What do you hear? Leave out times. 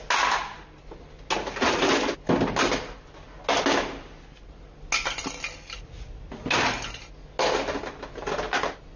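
Plastic toy guns and toys being set down and knocked together on a tile floor.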